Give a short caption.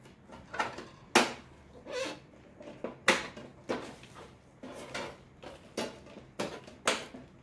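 Hard plastic parts of a new kitchen storage container being handled: irregular clicks, knocks and light rattles as protective tape is peeled off and an inner tray is pulled out.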